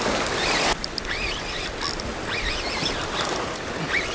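Surf washing against jetty rocks with wind on the microphone, a steady rushing noise, with a few short high squeaks over it.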